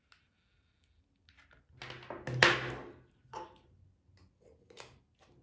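Hard plastic parts handled on a tabletop: faint clicks, then a scraping sound that ends in a sharp knock about two and a half seconds in, followed by light taps and clicks.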